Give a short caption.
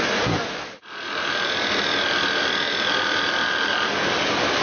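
Bosch GTS 10 XC table saw running steadily as a wooden board is ripped through its blade.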